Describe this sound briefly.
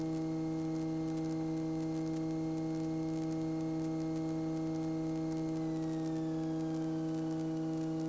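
Steady electrical hum on a light aircraft's intercom audio.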